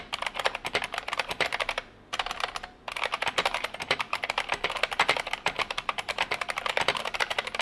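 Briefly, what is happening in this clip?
Two-handed typing on an IBM M122 BattleCruiser keyboard's buckling-spring switches with PBT dye-sub keycaps.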